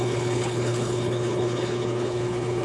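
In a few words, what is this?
drill press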